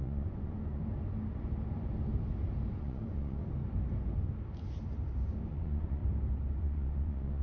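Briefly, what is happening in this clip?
Car cabin noise while driving at expressway speed: a steady low rumble of road and engine, with a couple of short clicks.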